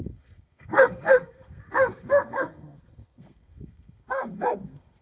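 A dog barking in short bunches: two barks, then three, then two more.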